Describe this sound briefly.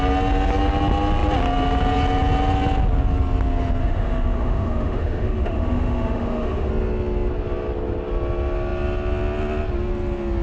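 Yamaha MT-10's decatted crossplane inline-four, heard from inside the rider's helmet with wind noise.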